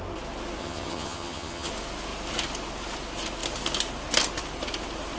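Scattered small clicks and rustles of hands working a wiring connector and handling a paper sheet, growing busier in the second half, over the steady hum of an electric fan.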